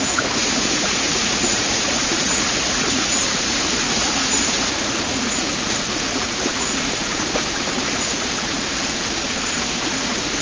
Creek/Brook and Birds (Eiderbach in Rhineland-Palatinate)
A recording of the small Eiderbach brook flowing through the Eiderbachtal in Rhineland-Palatinate. Occasional birdsong can be heard. The recording was taken at an idyllic spot where the small creek flows over pebbles and around rocks, in the dense vegetation of trees and bushes.
The recording was made on 3th July 2022 at 11:40 am with my Huawei P10 lite, no additional processing was applied.
ambient, babbling, birds, brook, creek, field-recording, forest, nature, rivulet, water